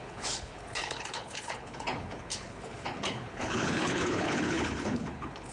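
Footsteps and light knocks in a prison cell-block corridor, with a louder scraping, rattling noise lasting about a second and a half from about three and a half seconds in.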